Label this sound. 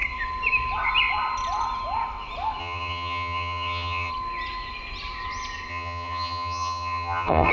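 air rifle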